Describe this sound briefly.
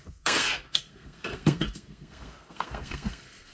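Irregular knocks, clicks and rattles of hand work on plumbing: white PEX tubing and fittings being handled and fitted under a wooden bathroom vanity.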